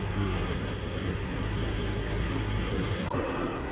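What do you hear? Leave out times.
Heavy earthmoving machine's diesel engine running steadily.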